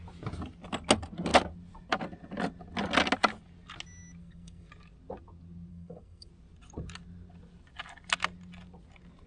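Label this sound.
gear handling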